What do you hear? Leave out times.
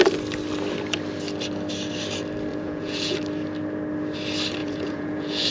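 A motorboat engine drones steadily at one pitch in the distance.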